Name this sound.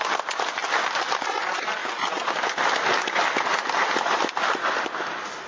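applause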